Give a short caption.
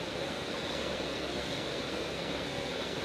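X-Air Hanuman light aircraft's engine and propeller droning steadily at a constant pitch in flight, heard from inside the cockpit.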